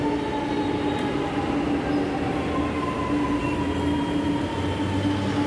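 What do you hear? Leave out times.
Electric metro train whining as it slows, several tones falling slowly in pitch over a steady hum and a constant rumble.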